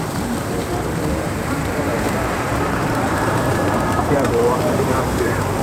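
Jerk chicken sizzling over open flames in a jerk pan, a steady hiss with the fire crackling.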